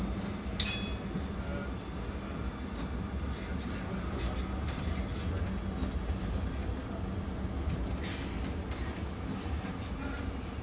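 DÜWAG Pt-Wagen articulated tram running along street track, heard from the driver's cab: a steady low rumble of wheels and traction motors, with a brief high squeal about a second in.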